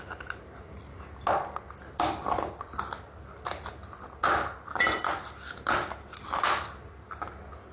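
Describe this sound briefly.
A person chewing thick red slate pencil pieces, which crunch crisply and irregularly.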